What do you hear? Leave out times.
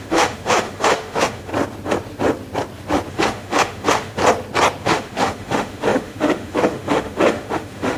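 Dog grooming brush stroked repeatedly through a fleecy pad.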